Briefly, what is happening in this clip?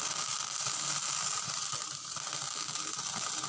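Skewered chicken intestines sizzling and crackling over a gas stove flame: a dense, rapid crackle over a hiss as the fat renders out.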